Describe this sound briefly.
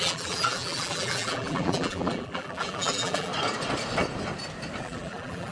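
Case CX300D crawler excavator travelling on gravel: its diesel engine runs steadily while the steel track chains clank and rattle over the rollers and sprockets in a dense run of clicks.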